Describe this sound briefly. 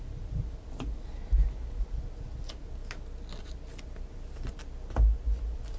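Light clicks and taps of trading cards in plastic sleeves and holders being handled on a table, with a few dull knocks on the tabletop.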